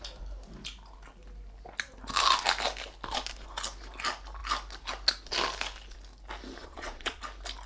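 Close-miked crunching as a person bites and chews the crackling skin of deep-fried crispy pork knuckle. The crunching is sparse at first, then comes in quick, loud, dense strokes from about two seconds in.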